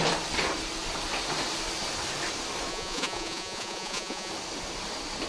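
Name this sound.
rolling suitcase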